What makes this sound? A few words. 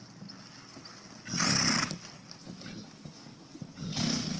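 horse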